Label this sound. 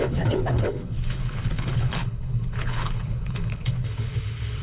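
wood stove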